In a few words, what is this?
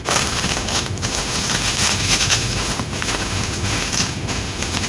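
plastic wrap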